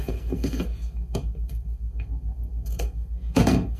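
Small sewing scissors cutting through flat elastic: a few light clicks and snips, then one sharper snap near the end. A steady low hum runs underneath.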